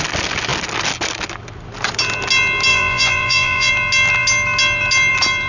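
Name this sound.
crossing bell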